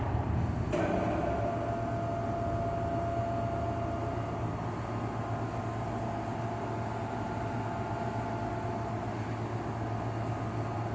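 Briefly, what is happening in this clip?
Steady drone of heavy shop machinery and ventilation in a large steel fabrication hall, with a low hum and several steady whine tones that shift in pitch now and then.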